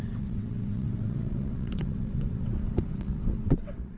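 A steady low mechanical hum in the shop, with a few sharp clicks and knocks in the second half as the camera is handled and moved.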